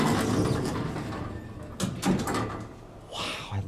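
Vintage Otis elevator's car and hoistway doors sliding open, a rumbling run that fades over about two seconds, followed by a couple of sharp clicks.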